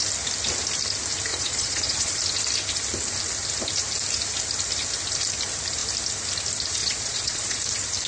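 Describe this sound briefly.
Onion bhajis, balls of onion in gram-flour batter, deep-frying in hot oil in a deep fryer: a steady, dense sizzle full of small crackling pops.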